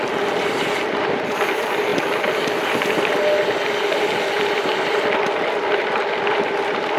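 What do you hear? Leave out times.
Gravel-bike tyres rolling fast downhill over a dirt road, a steady rumbling hiss mixed with wind noise, with scattered sharp clicks and ticks from the bike and road.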